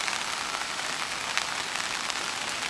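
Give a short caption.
Steady, even rain-like hiss that does not change in level.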